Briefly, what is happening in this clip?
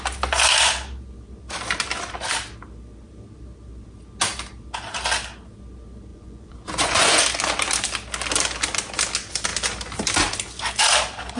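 Plastic snack bag of mini pretzels crinkling and rustling as it is handled and pretzels are picked out by hand, in several bursts with short quiet gaps between them.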